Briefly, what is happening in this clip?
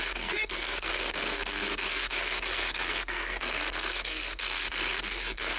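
Spirit box sweeping through radio stations.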